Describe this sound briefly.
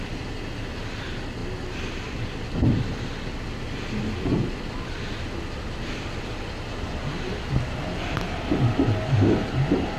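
Indistinct voices of people talking, heard now and then over a steady background hum like traffic.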